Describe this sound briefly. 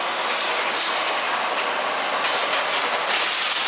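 Neoplan N4426/3 bus under way, heard from inside near its ZF 5HP602C automatic gearbox: steady drivetrain and road noise from the MAN D2866 diesel and running gear, with scattered body rattles and clicks.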